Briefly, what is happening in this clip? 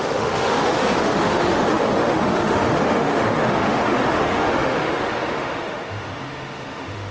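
Ocean surf.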